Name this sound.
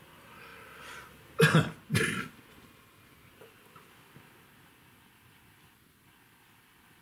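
cough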